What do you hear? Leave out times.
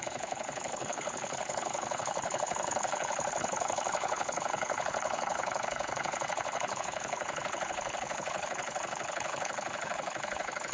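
Small Jensen live steam engine running steadily, driving a line of belt-driven toy accessories, pulleys and gears.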